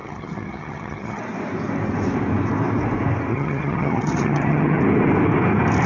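Boeing KC-707 tanker's four jet engines passing low overhead: a deep, steady jet rumble that grows steadily louder as the aircraft approaches.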